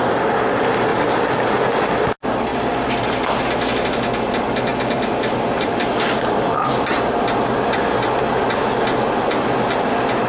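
Tomato broth boiling in a stainless steel stockpot: a steady bubbling crackle, with a few faint pops.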